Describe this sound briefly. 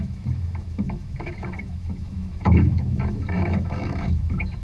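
Water slapping and splashing against the hull of a small sailing trimaran under way, over a steady low rumble.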